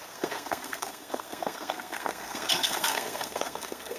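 Cyclo-cross riders running uphill on foot with their bikes through dry fallen leaves: quick footsteps, leaf crunching and the light rattle of the bikes, with a louder rustling burst about three seconds in.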